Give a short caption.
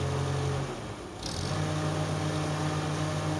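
1949 Farmall Super A's small four-cylinder gasoline engine running.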